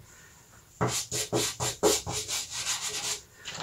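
Soft pastel stick, held on its side, rubbed across textured pastel paper in a quick run of short strokes, about five a second, starting about a second in.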